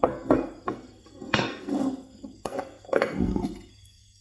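Metallic clinks and rattles of a thin steel rod on a wooden block and concrete floor: a few sharp knocks in the first second, then two longer rattling scrapes.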